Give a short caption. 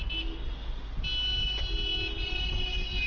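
Street traffic: a steady low rumble with vehicle horns tooting.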